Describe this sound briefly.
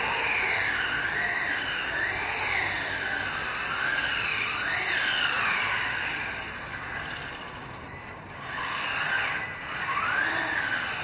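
Electric motor and gears of a WLtoys A979 RC buggy whining loudly, the pitch rising and falling again and again as it accelerates and slows while being driven.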